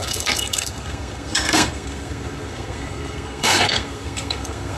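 Metal ladle clinking and scraping against metal cooking pots as thick cooked toor dal is scooped and poured into a pot of vegetables. There are a few sharp metal knocks, the loudest about three and a half seconds in.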